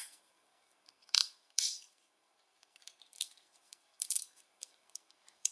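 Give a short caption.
Plastic LEGO bricks and ball-joint parts being handled and snapped together: irregular sharp clicks and small rattles.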